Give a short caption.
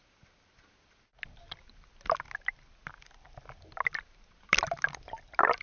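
Sea water sloshing and gurgling against a camera dipped below the surface.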